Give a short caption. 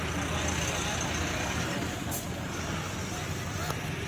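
Steady roadside traffic noise, a continuous low rumble of passing highway vehicles, with faint voices of people nearby.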